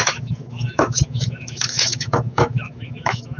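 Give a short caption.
Packaging being crumpled and handled.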